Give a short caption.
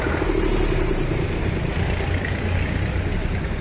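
Diesel farm tractors pulling loaded trailers, driving past close by one after another, with a steady low engine drone.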